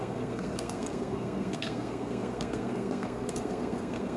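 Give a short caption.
Wet mouth sounds of sucking and biting the soft pulp of a ripe mango: scattered faint clicks and smacks over a low steady hum.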